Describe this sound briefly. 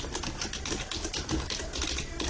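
Typing on a computer keyboard.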